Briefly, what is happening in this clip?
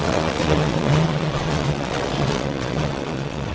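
San Francisco cable car running along its track: a steady rattling rumble of steel wheels on the rails and the cable in its slot.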